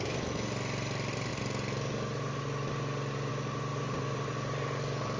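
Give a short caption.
Brand-new Predator 212cc single-cylinder OHV engine on a lawn edger, running steadily at about mid throttle on its first break-in run.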